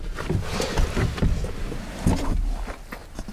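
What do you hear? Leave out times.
Clicks, clunks and rustling as the driver climbs out of a pickup truck's cab and handles the camera.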